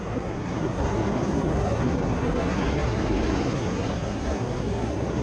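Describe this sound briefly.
Sea surf breaking on a sandy, pebbly beach.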